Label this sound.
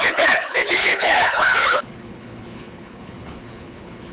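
laughter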